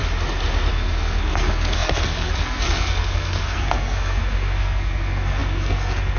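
Fingers handling a small cardboard box, with scattered light taps and rubbing on the cardboard, over a steady low rumble.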